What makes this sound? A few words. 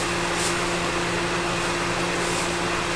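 machine hum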